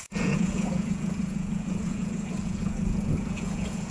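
A small boat's motor runs with a steady, even low hum. It starts abruptly a fraction of a second in, after a brief click.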